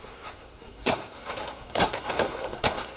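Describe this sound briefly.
Machete chopping into a felled banana plant's fleshy green stalk.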